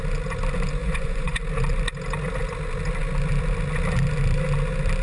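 Land Rover Discovery 1's 300Tdi diesel engine running as the truck drives over a rocky gravel track, heard as a muffled, uneven low rumble with a faint steady hum.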